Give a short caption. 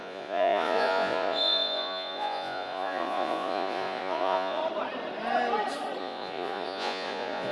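A basketball being dribbled on an indoor court, its bounces mixed with players' and onlookers' voices calling out throughout, in a large hall.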